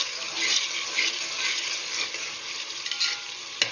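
Chopped onions, green chillies and tomatoes sizzling in oil in an aluminium pot, stirred with a metal slotted spoon that scrapes through them, with one sharp knock of the spoon near the end. The mix is being fried to cook off its raw taste.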